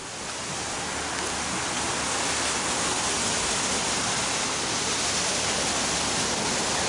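Steady rushing of surf and wind, growing louder over the first few seconds.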